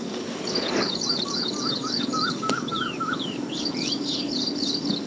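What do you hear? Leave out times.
Bird calls.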